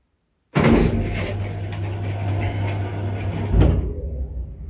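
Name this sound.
elevator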